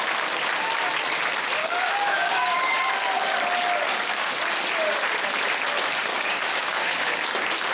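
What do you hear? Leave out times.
Long, steady applause from a large audience.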